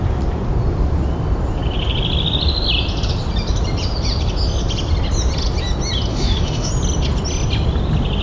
Kirovskiy rayon, Yekaterinburg, Sverdlovsk Oblast, Russia - Russian City forest interesting bird - b/g skyline
We took a bus to a forest area recommended by our host in Yekaterinburg and i came across this rather lovely bird singing, the file has been slightly edited to remove wind bumps.